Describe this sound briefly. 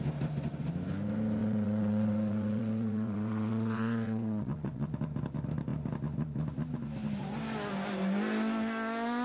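Rally cars racing past one after another on a tarmac special stage, their engines revving hard, climbing in pitch and dropping back at each gear change. There are abrupt changes between passes, and the last car is a Renault Clio rally car.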